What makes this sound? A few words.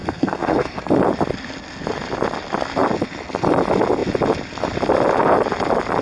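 wind noise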